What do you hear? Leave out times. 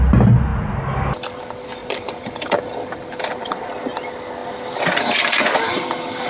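Peppers frying in a covered pan.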